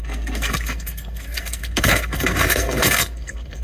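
A light jangling, clattery rustle in two short bursts about two and three seconds in, over a steady low hum inside a car.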